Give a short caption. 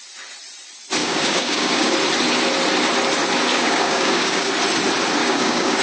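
DAMA DMD-1640 two-spindle CNC drilling machine running.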